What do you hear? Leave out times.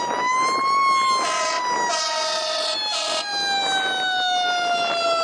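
Fire engine siren winding up to a high wail.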